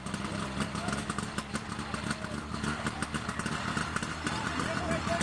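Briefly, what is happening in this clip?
Portable fire pump's engine running.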